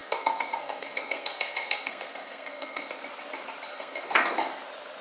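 Small ceramic bowl knocked against a white ceramic mixing bowl while emptying flour into it: a quick run of about a dozen light, ringing clinks over the first two seconds, tapering off, then a short soft rush about four seconds in.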